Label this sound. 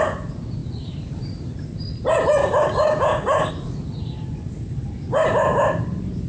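dog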